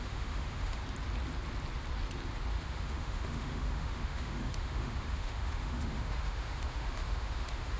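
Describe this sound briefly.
Heavy rain falling steadily on tree leaves: an even hiss with scattered sharp drip ticks and a constant low rumble underneath.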